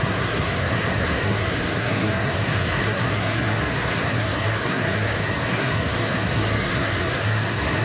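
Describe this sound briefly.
RB4000 75 hp blower driving two slot air knives that blow water off a moving steel sheet: a loud, steady rush of air with a constant machine hum, unchanging throughout.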